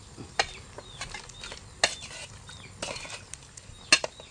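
A metal spoon scraping and clinking on a metal tray as chopped offal is pushed off it into a pot of boiling water. There are several sharp clinks, the loudest a little after four seconds in.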